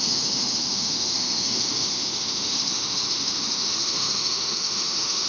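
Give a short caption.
Power tiller engine running steadily under load while its front-mounted reaper cuts standing paddy, a continuous mechanical drone with a steady high hiss over it.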